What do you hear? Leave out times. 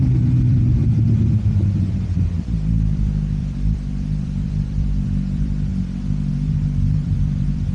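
BMW S1000RR's inline-four engine through an M4 aftermarket exhaust, its note falling as the revs drop off after hard acceleration.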